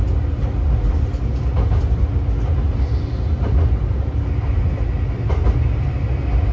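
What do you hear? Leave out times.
Diesel railcar KiHa 3710 running, heard from inside the car: a steady low rumble of engine and wheels on rail.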